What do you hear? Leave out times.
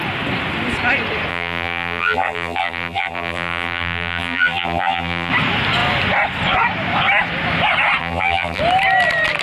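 Pyrenean Shepherd barking in short, high yips over and over as it runs.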